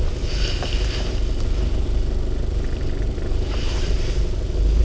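A Toyota SUV driving, heard from inside the cabin as a steady low rumble of engine and road noise.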